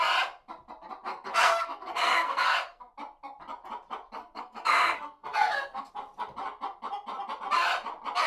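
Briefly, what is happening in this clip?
Hens in a hen house clucking in a dense, rapid chatter.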